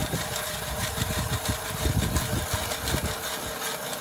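Hand ice auger boring through lake ice: the steel cutting blades make a steady grinding scrape with irregular low crunches as they bite into the ice.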